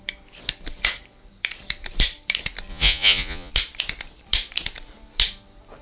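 Benjamin Franklin Model 137 multi-pump .177 pellet pistol being worked by hand. A run of about a dozen sharp clicks and clacks from its mechanism comes over about five seconds, the loudest about two seconds in.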